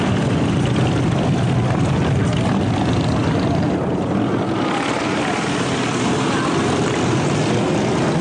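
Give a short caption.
Many motorcycle engines running at once: a loud, steady, dense rumble of a large group of bikes.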